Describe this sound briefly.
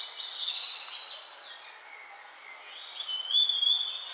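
Wild birds chirping and calling in short bursts of high notes over a light background hiss.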